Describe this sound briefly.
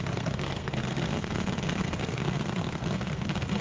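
Massed firework barrage.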